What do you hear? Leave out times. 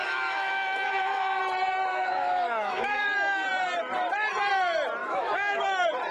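A crowd of political supporters cheering and shouting, many voices at once.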